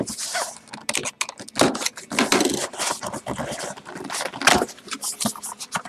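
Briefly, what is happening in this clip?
A cardboard trading-card hobby box being handled and opened: rustling, scraping and light tapping of the cardboard.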